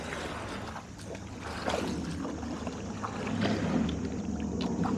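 A motorboat idling: a steady low engine hum under the sound of water and wind.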